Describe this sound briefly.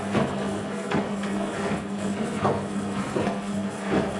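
BEKO WMB 51441 front-loading washing machine tumbling a wash load.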